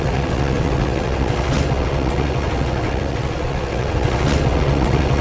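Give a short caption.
Steady low rumble of a commercial front-loading washing machine tumbling a soapy wash, slowly growing louder.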